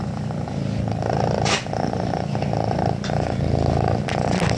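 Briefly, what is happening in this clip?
Domestic cat purring steadily close to the microphone.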